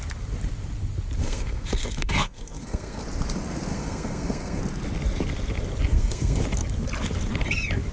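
Wind buffeting the camera microphone, a steady low rumble, with a single knock about two and a half seconds in.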